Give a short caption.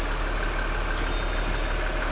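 Mercedes-Benz city bus's four-cylinder diesel engine running steadily, heard from the driver's cab.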